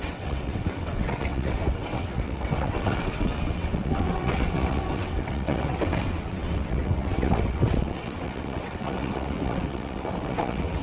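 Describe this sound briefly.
Passenger train running on the rails: a continuous rumble with the clickety-clack of wheels over rail joints.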